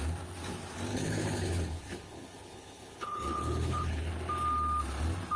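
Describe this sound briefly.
Old Toyota Dyna dump truck manoeuvring over dirt, its engine revving up and dropping back in repeated surges.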